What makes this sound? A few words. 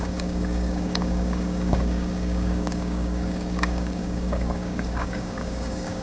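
room tone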